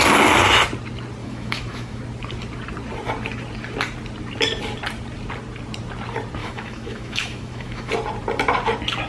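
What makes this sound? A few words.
eating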